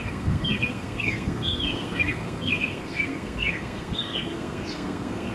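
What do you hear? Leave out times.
Birds chirping over steady outdoor background noise.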